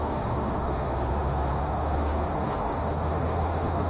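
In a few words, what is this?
insects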